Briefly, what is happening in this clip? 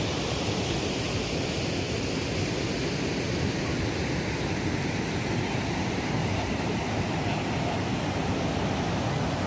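Steady rush of water pouring from an overflowing lake.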